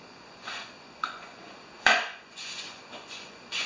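Handling and workshop movement noises: a few short scuffs and clinks, with one sharp metallic clink about one and a half seconds in. The mower engine is not running.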